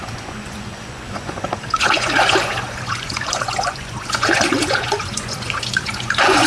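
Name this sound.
water splashing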